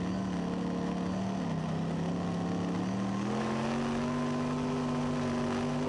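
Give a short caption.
Late model race car's V8 engine at racing speed, heard from inside the cockpit.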